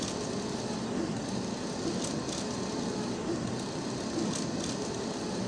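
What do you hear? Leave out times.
Wide-format inkjet printer running a print.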